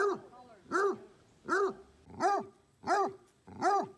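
Basset hound barking repeatedly, six barks about 0.7 s apart, each rising and falling in pitch.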